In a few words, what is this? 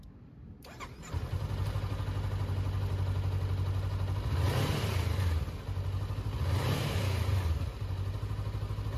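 motorcycle engine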